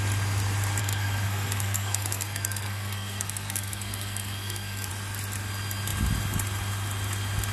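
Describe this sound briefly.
Cleaning jets on the spray bar of a homemade stainless steel drum filter hissing and splashing water onto the wire-mesh drum, over a steady low electric hum.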